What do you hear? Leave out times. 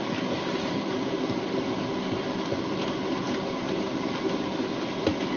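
Bread dough being kneaded and pressed by hand on a silicone baking mat over a steady background hum.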